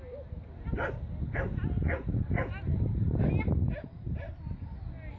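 A dog barking repeatedly, about two barks a second, as it runs an agility course, with a low rumble underneath.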